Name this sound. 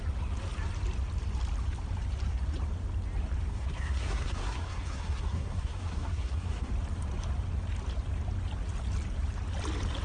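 sea waves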